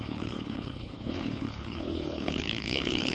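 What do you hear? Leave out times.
Dirt bike engine revving hard, its pitch climbing and dropping again and again as the bike accelerates and shifts through the gears, with scattered sharp knocks throughout.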